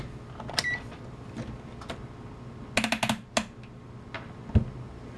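Clicks of a Kasuntest ZT102 multimeter being switched between functions, its rotary selector and buttons clicking, with a short beep about half a second in and a quick run of clicks about two and a half seconds in.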